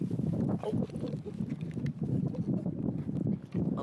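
A dog with its nose close to the microphone, sniffing and snuffling in quick, irregular puffs that start just after the beginning.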